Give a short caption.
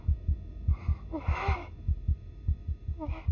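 A fast, even low pulse like a heartbeat in the score, with three short breathy vocal sounds over it.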